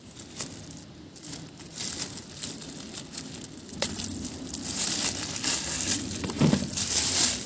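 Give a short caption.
Handling noise of a survival knife and its sheath on cardboard: scattered clicks and knocks.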